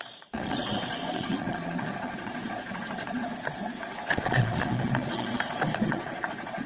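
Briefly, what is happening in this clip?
Scuba diver's regulator breathing heard underwater through the camera housing.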